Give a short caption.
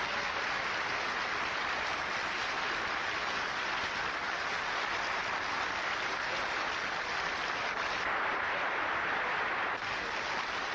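Long, loud applause from a large assembly of delegates, a dense, even clapping that does not let up.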